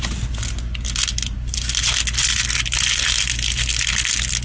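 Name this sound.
plastic wrapper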